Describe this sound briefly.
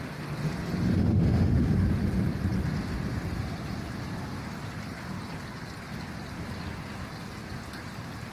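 Storm with heavy rain and gusting wind.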